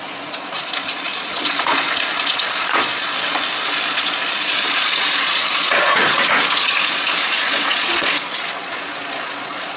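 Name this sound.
frying food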